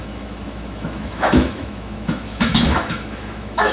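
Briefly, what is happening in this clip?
Knocks and thuds from a freestanding home gymnastics bar and its folding mats as a child swings on the bar.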